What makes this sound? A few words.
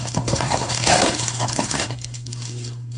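foil wrapper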